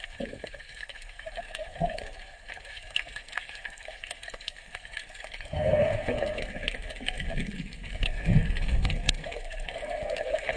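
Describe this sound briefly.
Muffled rushing and gurgling of water heard underwater through a GoPro Hero 4 Silver's waterproof housing, swelling louder a few times.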